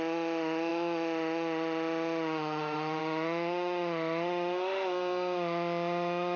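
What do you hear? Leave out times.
Stihl MS 500i fuel-injected two-stroke chainsaw with a 36-inch bar running flat out through a big log, fed with little down pressure. The engine note holds steady with small dips in pitch now and then as the chain loads in the cut.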